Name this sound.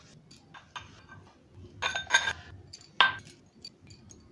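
spoon and bowl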